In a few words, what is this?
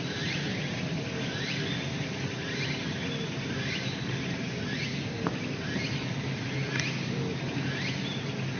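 animal call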